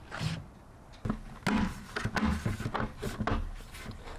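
Handling noise from a shop-vac hose, PVC elbow and plastic bucket lid: a scatter of short clicks and light knocks.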